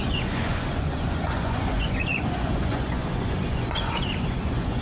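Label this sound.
outdoor ambience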